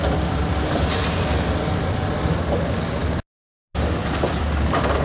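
Heavy diesel machinery running with a steady low hum, with a few faint knocks. The sound cuts out for about half a second some three seconds in, then the hum resumes.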